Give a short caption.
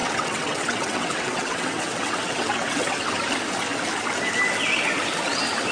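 Steady running water, like a stream.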